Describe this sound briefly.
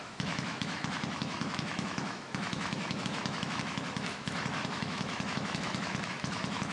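Multi-shot firework battery firing a fast, continuous volley of launches as it sends up fans of comets, heard as dense rapid shots over a heavy rumble.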